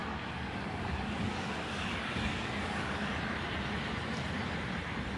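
Steady road noise of a car driving, heard from inside the car: a low rumble with an even hiss from the tyres on wet pavement.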